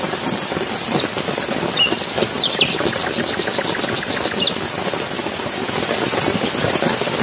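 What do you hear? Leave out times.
Steady heavy rain falling on leaves, grass and standing water. Birds chirp a few times.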